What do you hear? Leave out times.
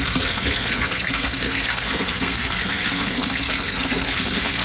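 Steady trickling and splashing of running water in a koi pond.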